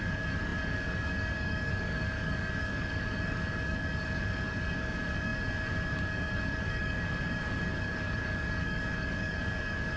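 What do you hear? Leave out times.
Steady drone of an aircraft in flight: a low rumble with several constant high whining tones over it, unchanging throughout.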